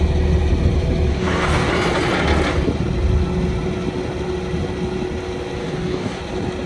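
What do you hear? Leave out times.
Heavy diesel truck engine, a Mercedes-Benz MBE900, running steadily.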